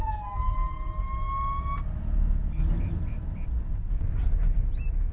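Vehicle siren wailing inside the van's cabin, one tone gliding slowly down and back up, then cutting off sharply about two seconds in, leaving engine and road rumble.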